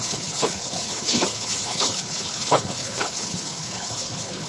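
Sliced onions sizzling in hot oil in a metal pot as they brown, with a ladle scraping and knocking against the pot about five times as they are stirred.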